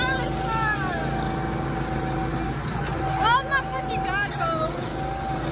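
Go-kart engine running steadily under the rider, a continuous low rumble and hum, with voices shouting and whooping over it near the start and again around the middle.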